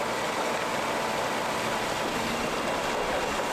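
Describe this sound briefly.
Concrete pump truck running loudly and steadily while pumping concrete, with the ready-mix truck running alongside as it feeds the pump's hopper.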